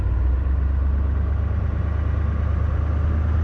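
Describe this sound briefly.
Car's engine and road noise during a slow drive.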